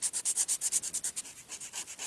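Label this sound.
marker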